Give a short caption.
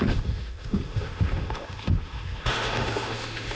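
Knocks and handling noises on the carpeted deck of a bass boat as a freshly caught fish is dealt with.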